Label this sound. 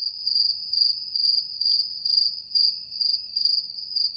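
cricket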